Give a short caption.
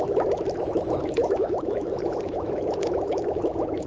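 Steady, dense bubbling like water at a rolling boil, with no pause or change.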